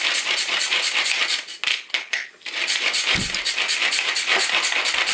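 Hand-operated mini food chopper whirring and rattling as it is worked by hand, its blades mincing onion inside the small plastic bowl. It runs in two long spells with a short break about one and a half seconds in.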